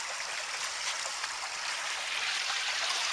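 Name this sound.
stream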